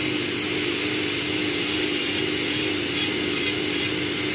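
Electric nail drill spinning a worn red-band mini raptor bit, grinding acrygel around the cuticle line in short scratchy passes, several in the second half, over a steady motor hum from the drill and the nail dust collector fan.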